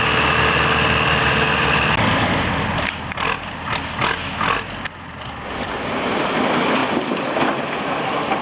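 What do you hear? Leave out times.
Diesel engines of farm tractors and a heavy truck running steadily, broken by several abrupt cuts.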